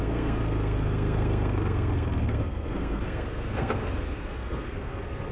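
Motorcycle engine running while riding, a steady engine note that gives way about two and a half seconds in to a rougher, noisier engine and road sound.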